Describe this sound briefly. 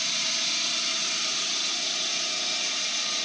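Stone-cutting bridge saw running with its blade cutting blocks of honeycomb calcite: a steady, loud, high-pitched grinding.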